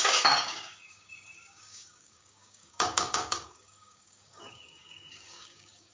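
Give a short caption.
Kitchenware clinking and knocking against a nonstick frying pan.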